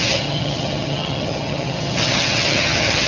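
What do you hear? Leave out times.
Gravity-feed paint spray gun hissing steadily as compressed air atomises the paint, with a low steady hum beneath.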